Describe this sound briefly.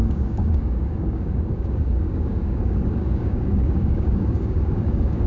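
Steady rumble of road and engine noise inside the cabin of a SsangYong Tivoli Air cruising at highway speed.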